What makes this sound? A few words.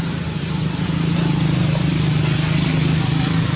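traffic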